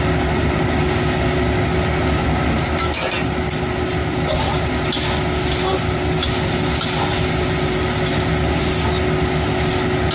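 Rice vermicelli being stir-fried in a stainless steel wok: a metal spatula and spoon scrape and clink against the wok every second or so over a steady sizzle.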